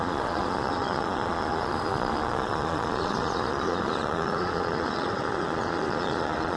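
A steady hum, engine-like, that does not change, with a few faint bird chirps about two and a half to four and a half seconds in.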